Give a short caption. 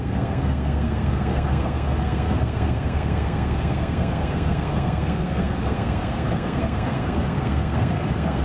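Komatsu PC130F crawler excavator's diesel engine running steadily with a low hum while the machine tracks and works its boom in shallow river water.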